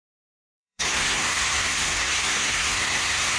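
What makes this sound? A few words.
fountain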